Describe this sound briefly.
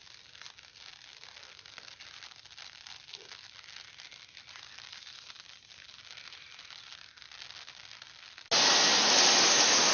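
A soft, steady hiss with scattered light crackles.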